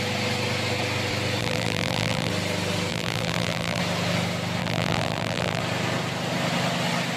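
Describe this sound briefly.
Vibrating coffee-bean sorting screen running: its electric motor and shaking stainless-steel sieve deck give a steady hum under a continuous dense rattle of coffee beans moving over the mesh.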